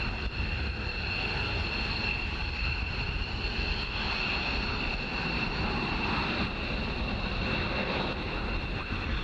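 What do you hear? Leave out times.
Twin jet engines of F-15J fighters running at low, taxi-level power: a steady whine with two high, unchanging tones over a constant rush of jet noise.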